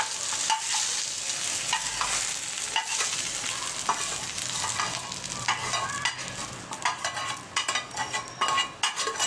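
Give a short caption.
Metal spatula scraping and tapping against a kadai as fried onion pieces are scooped out.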